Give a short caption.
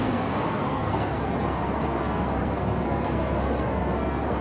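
Steady city street traffic noise.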